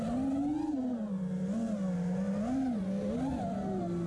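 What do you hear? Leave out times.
FPV racing quadcopter's electric motors whining.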